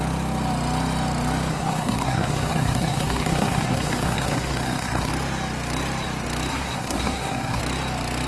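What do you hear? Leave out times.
Small engine of a portable mini backhoe running steadily under hydraulic load while its control levers work the boom and bucket to dig a trench.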